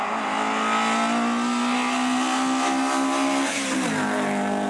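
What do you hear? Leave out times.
Alfa Romeo 33 hillclimb car's 1.5-litre flat-four boxer engine accelerating hard, its revs climbing as it comes closer.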